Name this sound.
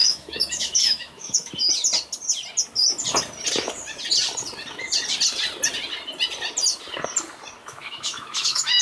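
finches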